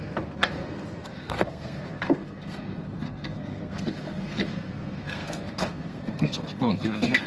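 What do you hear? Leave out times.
Irregular clicks, taps and scraping as a wiring harness and its plastic connector are pushed and fished through a tight hole in a Jeep Wrangler JL's steel frame, the connector knocking against the metal.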